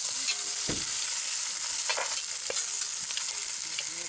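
Lamb shanks sizzling as they brown in a cast-iron Dutch oven over campfire coals. A few knocks and scrapes of metal tongs against the pot come as the shanks are turned.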